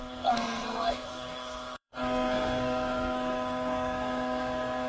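Steady droning hum with a brief rustle about half a second to a second in. The sound cuts out completely for a moment about two seconds in, then the hum carries on unchanged.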